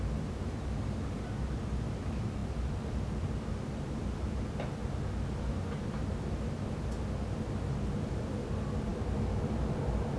Soundscapes > Urban
interior top floor 20250428 2
Part of my "home ambience journal" pack, documenting an urban location over time under different environmental conditions. See the pack description for more about this location and its sonic characteristics. The ambiance of the top floor / garret of a house in the Central Hill neighborhood of Somerville, Massachusetts, in the Boston region. The windows are open; one on the left of the stereo image, and one, a skylight, on the right. Recorded on 2025-04-28 at about 14:50. It was a sunny, clear spring day, temperature 75F / 24C, low humidity. Audible elements:
distant traffic from the elevated I-93 highway
motor vehicles on nearby streets, including truck "back up" alarm
very faint voices and sounds of human activity
motors and fans
wind
distant passing MBTA Green Line train (mass transit trolley)
distant passing Amtrak train
distant jet aircraft
faint, distant bird calls: probably House Sparrow
Recorded with a Sony PCM-D50, with mics in the 120-degree (wide) position.